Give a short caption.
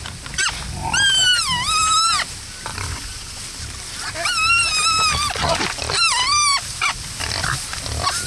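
Wild boars squealing in short bouts of high, wavering calls.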